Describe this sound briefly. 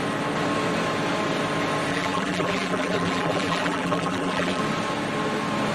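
Self-propelled forage harvester chopping standing corn for silage: a loud, steady drone of its engine, cutterhead and blower, with a faint hum of steady tones in it.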